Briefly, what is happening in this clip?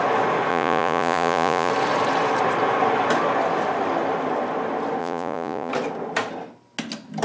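Metal lathe running steadily while rough-turning a dowel.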